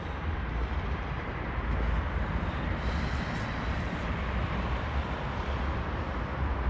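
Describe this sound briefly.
Outdoor street ambience: wind rumbling on the microphone over the hum of traffic below.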